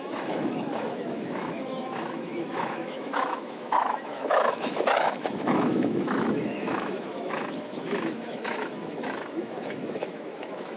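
A show-jumping horse's hoofbeats at the canter on turf: a regular stride beat about every half second or so, loudest around four and a half seconds in. Indistinct voices can be heard behind it.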